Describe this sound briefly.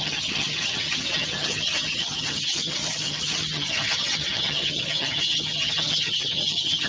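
Chicken pieces frying in hot oil in a wok, a steady sizzling hiss, with light scrapes of a metal slotted spatula as the pieces are lifted out.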